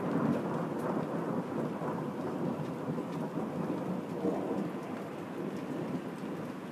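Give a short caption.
Thunder.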